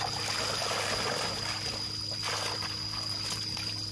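Water splashing and trickling in irregular bursts as netted tilapia thrash in shallow pond water.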